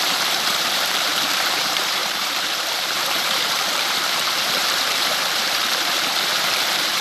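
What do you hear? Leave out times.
Shallow stream of clear water flowing and splashing over stacked river stones in small cascades, a steady gurgling rush.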